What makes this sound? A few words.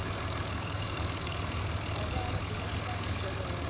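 tractor engine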